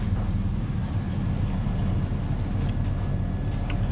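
Steady low rumble of a ship under way in heavy seas, heard from on board: the drone of the ship's engines mixed with wind.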